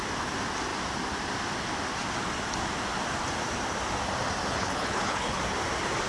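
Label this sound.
flowing water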